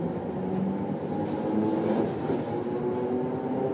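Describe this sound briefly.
Tosa Electric Railway 700-series tram accelerating: the whine of its nose-suspended (tsurikake) traction motors and gears rises steadily in pitch as speed builds, over the running noise of the wheels on the rails.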